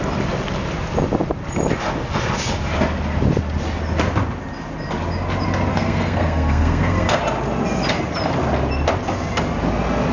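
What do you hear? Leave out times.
Compressed-natural-gas automated side-loader garbage truck working a collection: its engine running and revving up and down, air brakes hissing, and repeated knocks and clatters as the mechanical arm lifts a recycling bin and tips it into the hopper.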